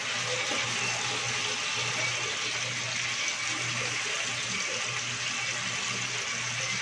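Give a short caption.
Chicken pieces and soy sauce sizzling steadily in a nonstick frying pan while they are turned with a spatula, with a steady low hum underneath.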